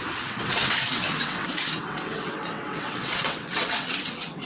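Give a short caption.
Aerosol spray paint can hissing in short bursts and longer strokes as lines are painted on a wall.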